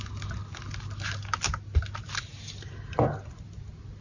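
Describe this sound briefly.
Light clicks and taps of a glue bottle and paper being handled on a craft table.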